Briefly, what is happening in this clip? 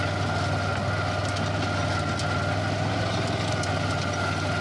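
Swaraj Code mini tractor's single-cylinder diesel engine running steadily while it drives a rear rotary tiller through soil, a low drone with a steady high whine above it.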